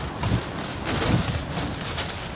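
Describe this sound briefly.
Domestic ducks quacking.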